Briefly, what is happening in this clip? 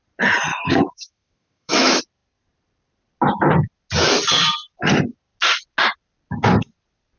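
Short knocks, bumps and rustles of someone getting up from a desk and moving about.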